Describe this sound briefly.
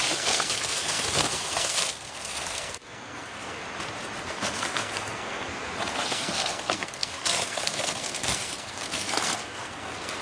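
Leaf thatch rustling and crackling as it is handled.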